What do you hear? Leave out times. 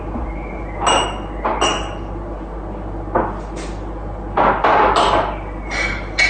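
Kitchen-counter clatter: a string of irregular clinks and knocks of dishes, glassware and containers being picked up and set down, a few ringing briefly.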